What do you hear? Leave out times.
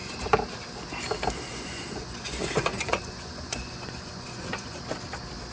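Irregular light clicks, knocks and rubbing as a drive belt is worked by hand down into the engine bay and around the crankshaft and water pump pulleys.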